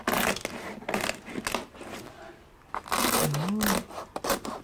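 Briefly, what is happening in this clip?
A knife cutting through the crisp, glassy skin of a whole roasted pig (lechon), a rapid series of sharp crackles and crunches.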